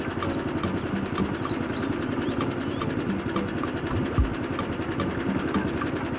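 Small electric motor of a homemade toy concrete mixer running steadily, turning its tin-can drum, then switched off and stopping just before the end.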